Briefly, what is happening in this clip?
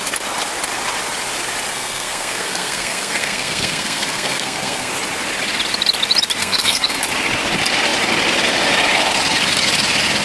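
A pair of Class 47 diesel locomotives, Sulzer 12-cylinder engines, working hard as they pull a train away from a station.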